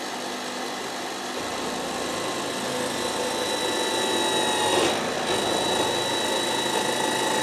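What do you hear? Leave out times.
Benchtop drill press running with a steady motor whine, drilling holes into an aluminium extrusion profile.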